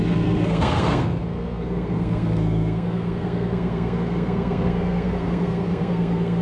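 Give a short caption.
Kubota U17 mini excavator's diesel engine running steadily while its hydraulics swing and lift concrete slab chunks, the engine note shifting with the load.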